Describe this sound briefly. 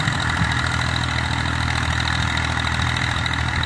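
Farm tractor engine running steadily as it drags a land-leveling blade across loose soil.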